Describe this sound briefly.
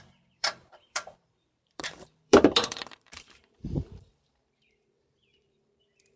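A metal wrench clinking on the oil pan drain plug.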